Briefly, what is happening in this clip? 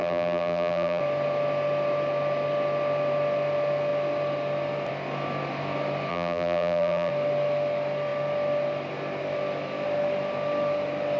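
Wood sawdust making machine running.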